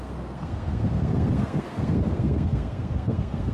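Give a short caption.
Small sea waves washing onto a sandy beach, with wind rumbling on the microphone.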